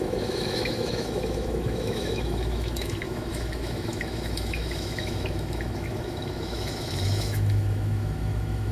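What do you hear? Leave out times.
Water bubbling and gurgling in a glass mason jar bong as smoke is pulled through it.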